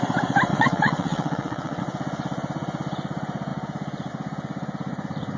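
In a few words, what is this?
engine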